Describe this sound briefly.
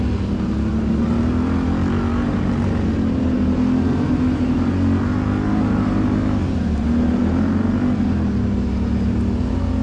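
ATV engine running continuously under changing throttle, its pitch rising and falling as the rider speeds up and eases off.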